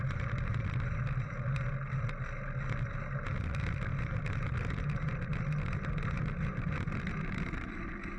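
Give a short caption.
Focus mountain bike rolling along a gravel dirt track: a steady rumble of tyres and wind on the microphone, with frequent small rattles and clicks.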